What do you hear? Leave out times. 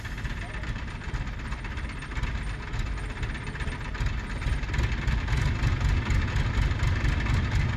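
Mobile crane's diesel engine running while it holds a suspended weaving machine.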